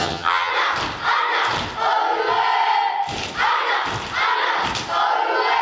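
Kapa haka group of children chanting and shouting in unison in haka style, in forceful phrases broken by short pauses, with about two dull thumps a second from stamping and slapping.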